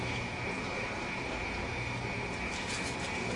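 Steady background ambience with a faint constant high-pitched tone, and a few soft clicks about two and a half seconds in.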